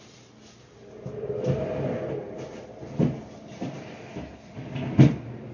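Handling noise of groceries being moved about on a kitchen counter, with a few sharp knocks as things are set down or bumped. The loudest knock comes about five seconds in.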